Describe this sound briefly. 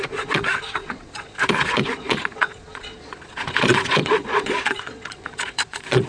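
Irregular clinking and clattering of small hard objects being handled, in short uneven bursts with brief pauses between them.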